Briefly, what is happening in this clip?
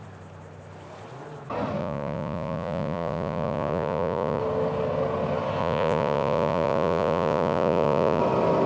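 Racing outboard motors of tunnel boats. A low steady hum comes first.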